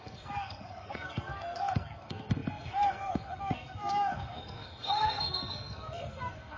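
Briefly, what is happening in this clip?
Basketball bouncing on a hardwood gym court during game play, with players and spectators calling out.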